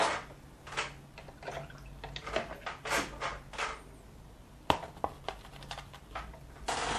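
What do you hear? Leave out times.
Paintbrush working on watercolour paper and palette.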